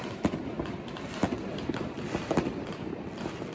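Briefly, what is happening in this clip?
Continuous barrage of fireworks and firecrackers.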